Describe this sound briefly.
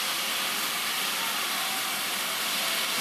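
GWR Hall class 4-6-0 steam locomotive No.5972 hissing steam loudly and steadily as it departs.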